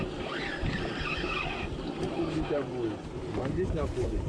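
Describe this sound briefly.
Wind buffeting the microphone over open water from a small boat.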